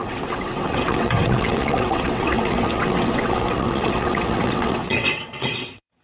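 Metal slotted spoon stirring pork chunks in melted lard in a Dutch oven: faint clinks and scrapes against the pot over a low steady hiss. A sharper clink comes about a second in and two louder knocks come near five seconds, then the sound cuts off.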